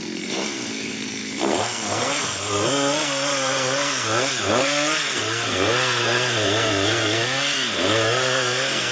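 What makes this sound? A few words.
chainsaw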